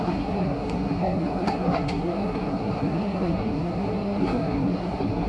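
Steady low rumble of a jet airliner's engines and airframe, heard from inside the passenger cabin while the plane sits or rolls slowly on the taxiway before take-off, with a few faint clicks about one and a half seconds in.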